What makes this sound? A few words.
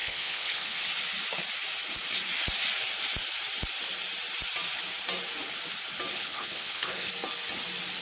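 frying sizzle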